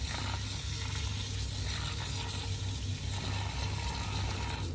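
Kitchen tap water running onto rice in a stainless steel mesh strainer as the rice is rinsed by hand; the water cuts off near the end.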